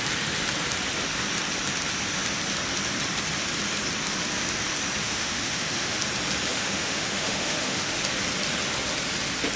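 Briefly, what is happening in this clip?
Steady, even hiss like falling rain.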